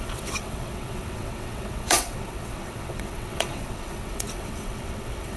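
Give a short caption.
Leaf shutter of a 1948 Konica I rangefinder camera being cocked and fired over and over.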